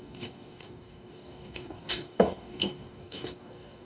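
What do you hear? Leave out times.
Mouth sounds of people eating chicken and rice with their hands: scattered wet smacks and clicks of chewing, with a faint steady hum underneath.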